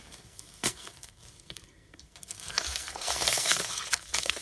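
Kraft paper packets rustling and crinkling as they are picked up and handled: a single sharp tap about a second in, then louder paper rustling through the second half.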